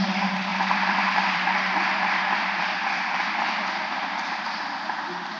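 Audience applauding, fading slowly toward the end.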